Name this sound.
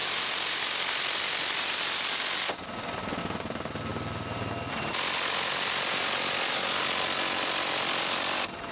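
machine gun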